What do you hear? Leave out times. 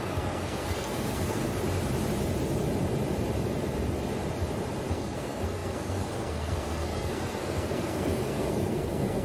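Ocean surf breaking on a beach.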